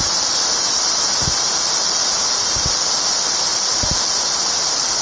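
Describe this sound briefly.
Air hissing steadily out of an Intex Atlantic 100 vinyl inflatable boat as it deflates, the hiss slowly growing quieter.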